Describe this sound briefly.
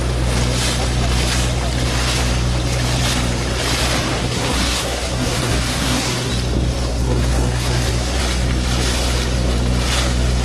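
A boat's engine running with a steady low drone, under the rush and splash of the bow wave against the hull, with wind buffeting the microphone.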